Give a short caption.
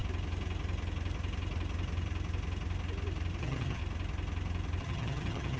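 A vehicle engine idling close by, a steady low rumble.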